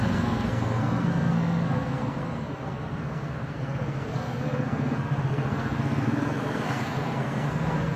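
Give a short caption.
Slow-moving road traffic heard from inside a car: a steady low engine hum, with cars and motorcycles running close alongside.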